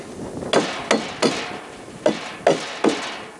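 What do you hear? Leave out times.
Metal hardware clanking and knocking at irregular intervals, a dozen or so sharp knocks, a few ringing briefly. The sounds come from steel dock hardware couplers and nuts being fitted by hand to a galvanized boat motor bracket.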